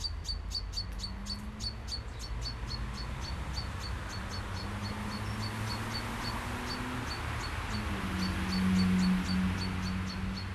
Weggeräusche im Faulerbad Freiburg, der Liegewiese des Hallenbades
Spaziergang ohne zu liegen auf der Liegewiese des Faulerbades in Freiburg